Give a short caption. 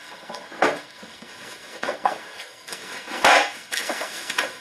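Plastic carry handle of an infant car seat on a pram being swung back by hand.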